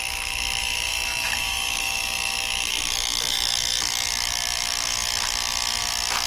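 Fisher PC-19R90 CRT television switched on with its back cover off, giving a loud, steady buzz from the area around its relay. The buzz starts suddenly at switch-on. According to the repairer it comes from a faulty capacitor near the relay.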